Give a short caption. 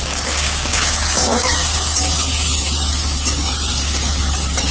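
Potato and taro root pieces frying and sizzling in a metal kadai, with small clicks and scrapes from a flat metal spatula stirring them.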